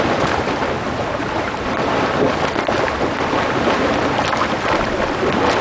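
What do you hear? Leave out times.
Water lapping and sloshing against a small boat's hull, a steady splashy hiss with scattered sharp ticks and taps.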